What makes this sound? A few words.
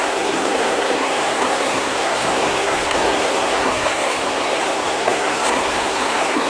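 stream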